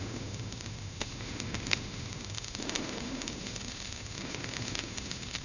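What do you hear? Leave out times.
Crackling, hissing static, like the surface noise of an old record, full of scattered sharp clicks.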